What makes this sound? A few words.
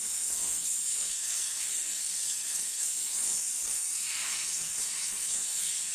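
airbrush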